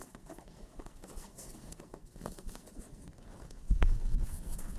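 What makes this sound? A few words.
fabric rustling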